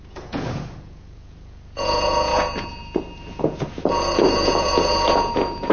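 An old desk telephone's electric bell rings twice: a short ring about one and a half seconds in and a longer one about three and a half seconds in, each fading away after. It is an incoming call.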